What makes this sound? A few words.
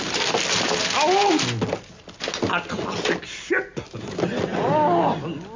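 wrapping paper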